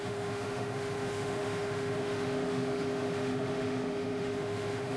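Valenta 7 fluid-bed coffee roaster running mid-roast: its air blower, which keeps the beans lofting, gives a steady drone with a held hum.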